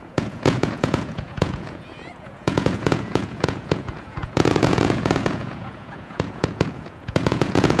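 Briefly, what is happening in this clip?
Aerial firework shells bursting overhead.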